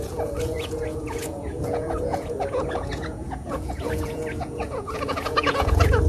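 Grey francolins giving soft, short clucking calls, several birds calling in scattered notes that come faster near the end. A low rumble is heard about a second before the end.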